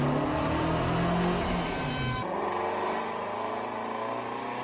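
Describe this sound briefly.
Twin-turbocharged Shelby GT350R's 5.2-litre flat-plane-crank V8 running at wide-open throttle on a chassis dyno, revs climbing through a pull in fifth gear.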